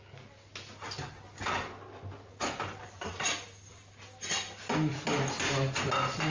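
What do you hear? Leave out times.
Aluminium extrusion bars knocking and clattering against each other and the wooden tabletop as they are handled and stacked.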